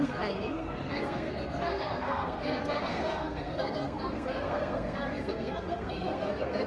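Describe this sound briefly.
Speech: a woman talking, with the chatter of other people's voices around her in a large hall.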